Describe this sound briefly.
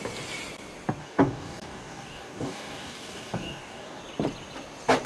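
Footsteps on a house's porch floor: irregular single knocks and thumps as a man climbs the steps and walks across the porch.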